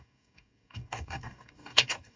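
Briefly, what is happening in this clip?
Scattered light clicks and rustles of a charging cable being fed through a slot in a Porsche Cayenne center-console trim, with the loosened trim piece being handled.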